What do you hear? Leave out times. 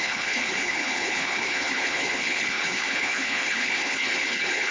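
Shower spray running: a steady hiss of falling water.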